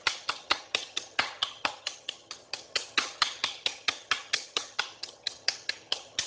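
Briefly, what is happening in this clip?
Hands slapping a 5.5-pound lump of soft clay on a potter's wheel head to slap-center it.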